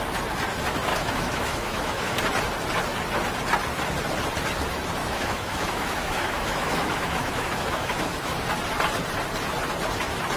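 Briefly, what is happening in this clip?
Steady heavy rain falling and splashing on a hard surface: an even hiss with scattered louder drop hits.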